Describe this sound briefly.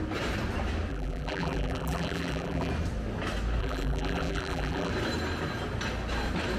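Hyundai 290 crawler excavator's diesel engine running steadily under load with its hydraulics working, and repeated clatter of broken brick and concrete rubble as the bucket digs and dumps it into a dump truck.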